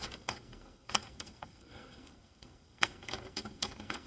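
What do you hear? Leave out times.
Small screwdriver working the screw terminals of a 12 V switching power supply, fastening stripped wires.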